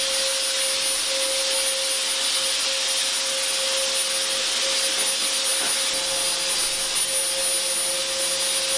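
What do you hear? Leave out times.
Electric cold fogger's motor starting up.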